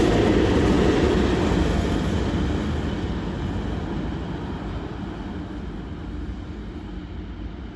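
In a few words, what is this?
electric locomotive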